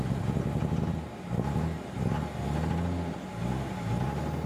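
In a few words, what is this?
car engine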